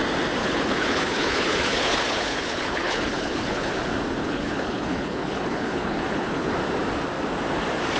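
Sea surf washing in over wet sand and around the feet of someone standing in the shallows: a steady, loud rush of foaming water.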